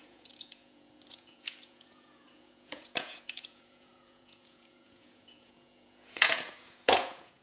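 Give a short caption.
Ladle clicking lightly against the bowl and tart dish as cream is poured into a quiche, over a steady low hum.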